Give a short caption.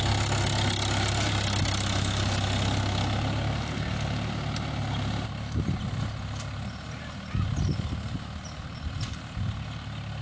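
Mahindra Yuvo 575 DI tractor's four-cylinder diesel engine running steadily while it pulls a tine cultivator through the soil.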